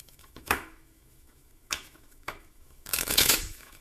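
A worn tarot deck being shuffled by hand: a few separate card snaps, then a longer dense rush of cards about three seconds in, the loudest part.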